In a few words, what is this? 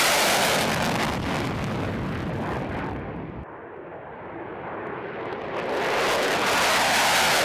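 jet engine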